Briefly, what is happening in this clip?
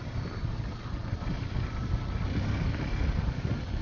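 Wind buffeting the microphone of a moving motorcycle, with the bike's engine running underneath at road speed.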